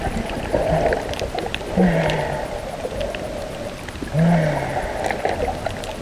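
Muffled underwater sound picked up by a camera below the surface: scattered faint clicks and, about every two and a half seconds, a short low swell with a slightly falling hum.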